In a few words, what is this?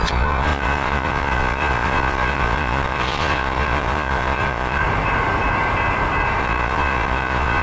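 freight train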